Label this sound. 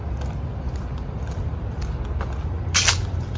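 footsteps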